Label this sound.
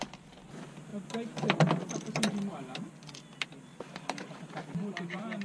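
headset case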